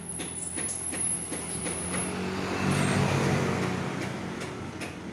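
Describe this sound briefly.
A motor vehicle passing by.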